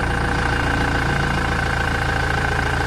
Sound effects > Vehicles
Ford 115 T350 - Engine from front under
115, Single-mic-mono, Ford-Transit, T350, August, Tascam, France, A2WS, SM57, Ford, Van, Old, 2003, FR-AV2, 2025, Vehicle, 2003-model, Mono